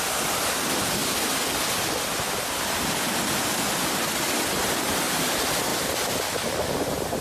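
Sea surf breaking and washing up a sandy beach as a continuous rushing, with wind buffeting the microphone.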